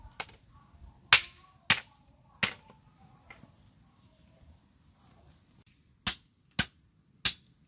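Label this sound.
knocking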